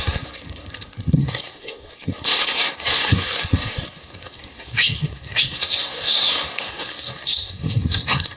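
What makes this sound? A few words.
monkey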